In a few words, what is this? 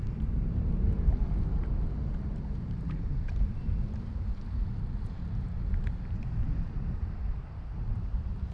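ambient rumble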